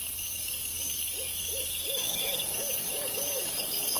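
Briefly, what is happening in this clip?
Night insects chirping in a steady chorus of evenly repeating pulses, over faint scattered rustling and snuffling from wild boar foraging on the ground.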